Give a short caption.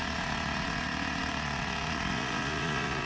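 Milwaukee hammer drill with a quarter-inch masonry bit running steadily under load while drilling an anchor hole into the wall.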